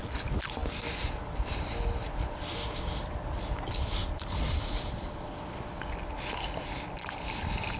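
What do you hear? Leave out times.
Close-miked eating of Popeyes fried chicken and fries.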